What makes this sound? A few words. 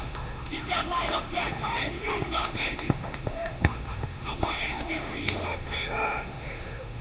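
softball bat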